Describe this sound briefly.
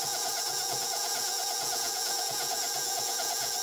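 KitchenAid bowl-lift stand mixer running at a steady speed with a steady motor whine, its flex-edge beater creaming butter and sugar and scraping the stainless steel bowl.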